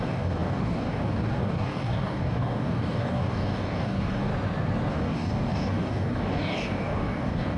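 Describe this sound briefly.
A steady distant rumble of city and harbour background noise, with scattered short, high chirps from rainbow lorikeets.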